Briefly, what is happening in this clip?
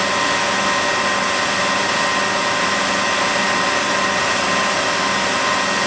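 Okamoto IGM-15NC CNC internal grinder running with coolant spraying inside its enclosure: a steady high whine with several held tones over an even hiss.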